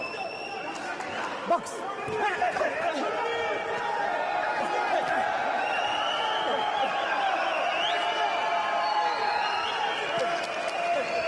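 Boxing crowd shouting and cheering, many voices overlapping, swelling about two seconds in and staying loud.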